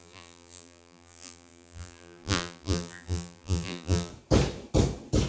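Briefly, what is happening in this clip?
Heavy footsteps stomping on the floor of the apartment above, heard through the ceiling as deep thumps.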